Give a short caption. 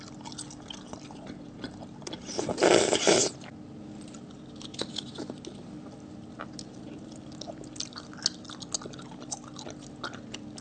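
Close-miked candy being bitten and chewed.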